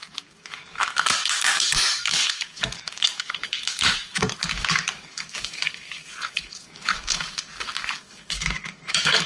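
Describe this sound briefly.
Shell of a boiled lobster being cracked and pulled apart by hand to get the meat out: irregular sharp cracks and snaps.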